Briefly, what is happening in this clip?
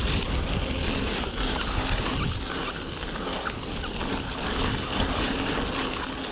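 Mountain bike rolling fast over a dirt and gravel trail: a steady rush of tyre noise and frame rattle, with wind buffeting the GoPro's microphone.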